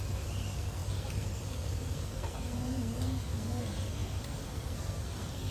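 Steady outdoor background noise with a low hum, with faint distant voices briefly about halfway through and a few faint high chirps.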